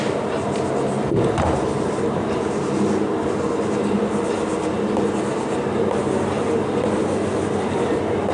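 Marker pen writing on a whiteboard, with a few short ticks of the tip on the board, over a steady low hum. Two louder knocks come about a second in.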